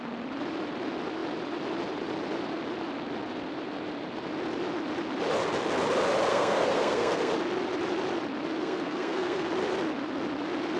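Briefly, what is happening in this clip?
Motorcycle engine running at cruising speed under heavy wind rush.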